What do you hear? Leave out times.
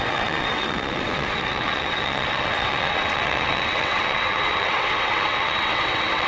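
A McDonnell Douglas MD-11F's three jet engines running at taxi power.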